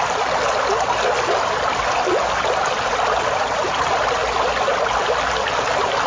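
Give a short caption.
A shallow forest creek running over rocks: a faint, steady babble of flowing water.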